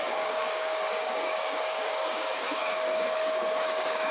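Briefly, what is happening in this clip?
Homemade bee vacuum running steadily with a constant whine and hiss.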